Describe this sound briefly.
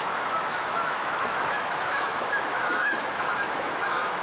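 Birds honking repeatedly in short, irregular calls over a steady hiss.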